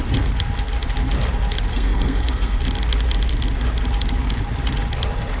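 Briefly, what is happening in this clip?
Steady wind rushing over the microphone of a camera riding along on a road bicycle at speed, heaviest in the low rumble.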